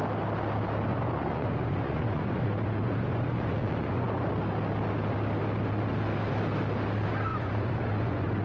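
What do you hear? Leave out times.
Propeller-driven skydiving plane's engine droning steadily: a constant low hum under an even rushing noise.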